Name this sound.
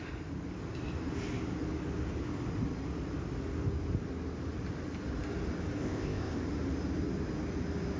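traffic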